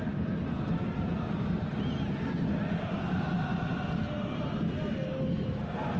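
Football stadium crowd noise: a steady, dense wash of many voices that holds at one level throughout.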